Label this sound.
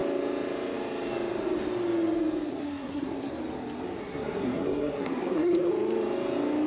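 car engine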